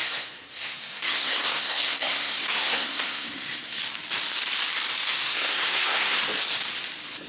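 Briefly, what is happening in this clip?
Plastic stretch wrap and bubble wrap crinkling and rustling in irregular bursts as they are handled and pulled off an office chair.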